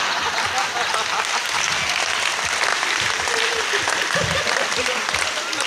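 Audience applause, a dense patter of many hand claps mixed with laughter, dying down near the end.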